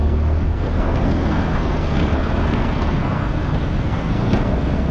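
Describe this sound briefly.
Motor scooter on the move, its small engine running under a steady low rumble of road noise.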